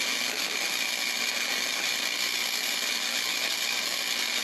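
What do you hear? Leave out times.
Flux-core welding arc from a Harbor Freight Flux 125 welder burning .030 Hobart self-shielded flux-core wire, crackling steadily as a bead is laid.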